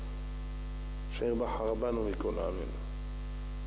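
Steady low electrical mains hum, a constant drone heard clearly in the pauses. A man speaks a short phrase in the middle.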